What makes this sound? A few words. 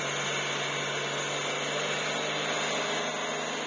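truck engine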